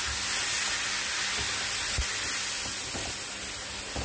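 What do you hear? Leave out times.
Tomato purée sizzling in a pan of fried onion-and-spice masala, a steady hiss with a few soft knocks.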